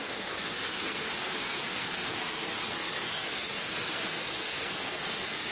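Steady rushing of water from a small forest waterfall on a creek, an even hiss that does not change.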